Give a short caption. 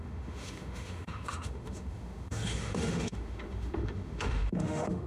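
Kitchen handling sounds of bread-making.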